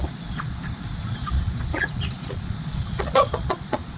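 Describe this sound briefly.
Silkie chickens, a brood of chicks with their hen, peeping and clucking in many short, scattered calls as the chicks crowd under the hen.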